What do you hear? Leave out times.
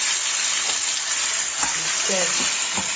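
Chopped tomatoes, pepper and onions sizzling steadily in hot oil in a frying pan, with a few short knocks and scrapes as a spatula stirs them.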